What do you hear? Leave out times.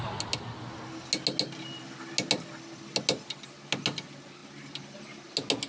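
Sharp metal taps, mostly in quick pairs, a dozen or so in all: a new axle oil seal being tapped home into a Multicab's rear axle housing with a tool.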